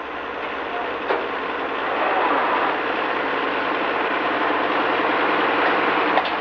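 Super Stock pulling tractor's turbocharged diesel engine running steadily at low speed while hooked to the sled, with a couple of short clicks.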